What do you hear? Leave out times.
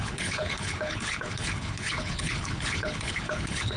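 Wooden pestle pounding papaya-salad ingredients in a clay mortar.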